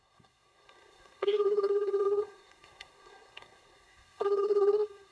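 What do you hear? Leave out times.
Japanese telephone ringback tone heard through a smartphone's speakerphone.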